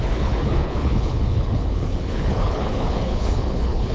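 Steady low rumble of wind and road noise on an action camera carried on a moving bicycle.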